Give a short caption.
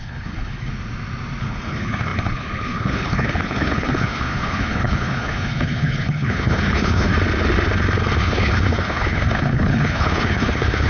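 Zipline trolley running down a long steel cable.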